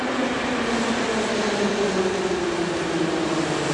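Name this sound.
subway train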